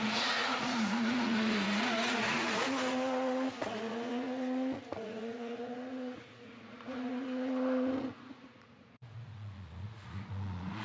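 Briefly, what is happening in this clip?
Rally cars driven at racing speed, one after another: the engine note climbs in quick steps through upshifts and falls back on the downshifts. The sound breaks off abruptly several times as one car's pass gives way to the next.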